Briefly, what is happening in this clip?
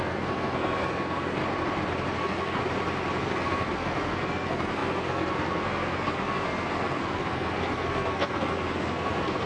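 Cessna 150's Continental O-200 four-cylinder engine and propeller droning steadily in flight, heard inside the cockpit.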